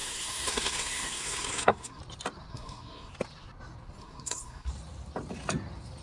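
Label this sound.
impact wrench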